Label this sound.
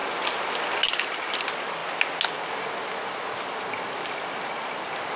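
clicks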